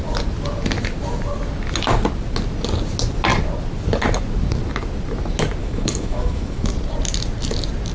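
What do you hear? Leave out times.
Plastic parts of a toy truck construction kit being handled: scattered light clicks and taps at irregular intervals.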